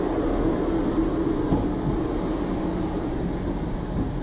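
Steady mechanical rumble of a dark-ride vehicle moving along its track.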